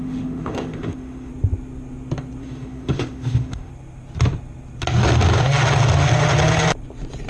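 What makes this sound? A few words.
blender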